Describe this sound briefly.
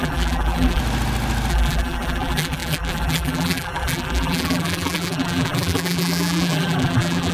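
VW 36 hp 1200 cc air-cooled flat-four engine running at a steady idle, coming in abruptly.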